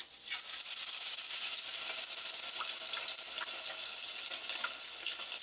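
Batter-coated small fish going into hot oil for tempura and frying: a sudden dense sizzle with many small crackling pops that starts about a quarter second in and keeps going.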